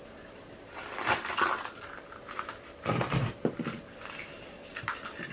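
Potting mix rustling and scraping as it is worked into a small jar around a hoya cutting, in two bursts, with a few light clicks of the jar and mix near the end.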